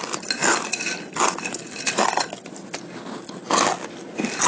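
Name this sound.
chewing snack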